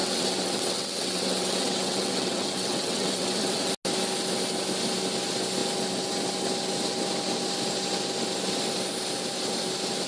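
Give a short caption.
Cabin noise inside a Bell 430 twin-engine helicopter in flight: the turbine engines and rotor running steadily, with a constant whine from the drivetrain over a broad rushing noise.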